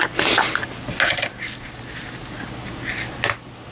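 Small plastic jar of sequins and clay embellishments being opened and tipped into a palm: light rattling and clicking of the small pieces, with a quick cluster of clicks about a second in and one sharp click near the end.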